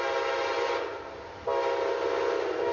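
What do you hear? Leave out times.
Locomotive air horn sounding two long blasts.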